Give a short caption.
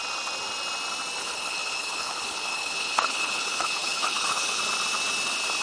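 Esky Big Lama radio-controlled coaxial helicopter in flight: its electric motors give a high whine over the rotor noise, wavering slightly in pitch.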